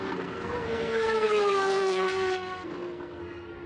Castle Donington, UK - British Motorcycle Grand Prix 2003 ... moto grandprix ...
Race ... part one ...Starkeys ... Donington Park ... mixture off 990cc four stroke and 500cc two strokes ...
Derby, UK, 13 July 2003